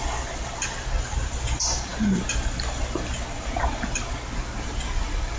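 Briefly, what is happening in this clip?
Computer mouse clicking: scattered single clicks at uneven intervals as menus are opened, over a faint steady low hum.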